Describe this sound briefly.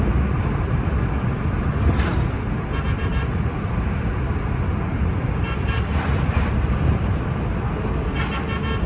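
Steady road and engine rumble inside a moving car, with several short vehicle horn honks from surrounding traffic.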